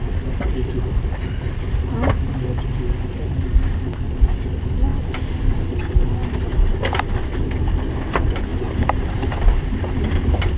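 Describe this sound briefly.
TGV high-speed train running, heard from inside the passenger carriage: a steady low rumble with scattered clicks and knocks.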